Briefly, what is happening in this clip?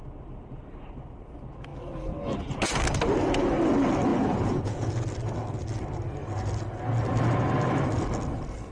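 A car crash recorded from inside the car by its dash cam.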